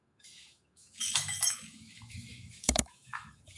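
Light metallic clinking and jingling of small metal parts being handled, with one sharp double knock a little past two and a half seconds in.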